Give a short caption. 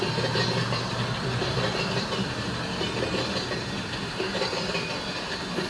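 Lionel O gauge freight train rolling slowly past on three-rail track.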